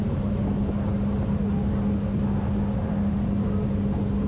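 A 2022 Sea-Doo RXP-X's supercharged Rotax 1630 three-cylinder engine running flat out at about 58 mph with a steady, unchanging pitch, over a heavy rush of wind and water.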